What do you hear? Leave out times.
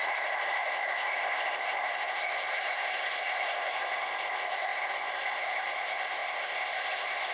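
Diesel prime-mover sound from the LokSound 5 decoder in an HO-scale brass E9 model locomotive, played through the model's small speaker, thin with little bass.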